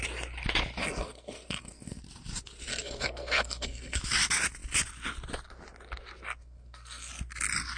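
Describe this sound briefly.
Matchbox handled close to a binaural microphone: irregular scraping and scratching with many sharp clicks and taps, stopping briefly now and then.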